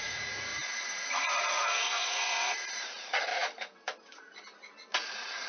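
Metal lathe turning a metal blank while a twist drill bores into its centre: a steady scraping cutting noise with a thin whine over it. It breaks off and cuts back in a few times in the middle, then runs steadily again near the end.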